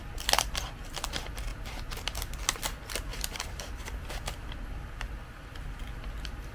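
Scissors cutting across a clear plastic snack wrapper, the film crinkling in a quick run of sharp crackles for the first four and a half seconds, then a few soft crinkles as the opened wrapper is handled.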